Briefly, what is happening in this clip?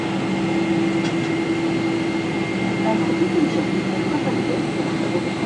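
Steady cabin drone inside a Boeing 777-300ER during pushback: an even rushing noise with a low hum and a thin, high steady whine over it.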